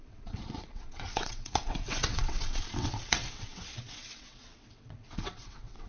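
Plastic shrink wrap crinkling and tearing as it is stripped off a cardboard trading-card box, with quick crackling clicks, busiest in the middle.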